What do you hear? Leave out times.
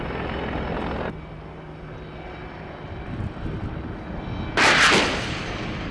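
AH-64 Apache attack helicopter's rotor and engines running in flight.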